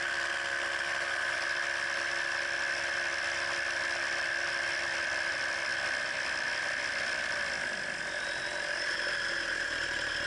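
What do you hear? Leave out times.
Paramotor engine running steadily in flight.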